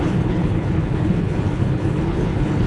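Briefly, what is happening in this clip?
Car interior road noise: a steady low rumble of engine and tyres while driving along a paved road.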